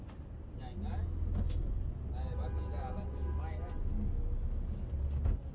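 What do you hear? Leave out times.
Coach's diesel engine and road noise heard from inside the cabin as the bus drives along.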